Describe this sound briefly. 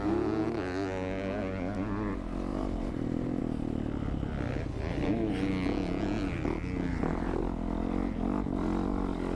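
Single-cylinder four-stroke Yamaha YZ450F motocross bike, heard from on board, revving up and down without a break as it is ridden around a dirt track.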